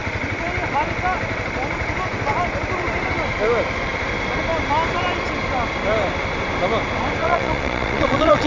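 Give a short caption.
Motorcycle engine running steadily while riding a gravel road, heard from the bike with a constant low drone.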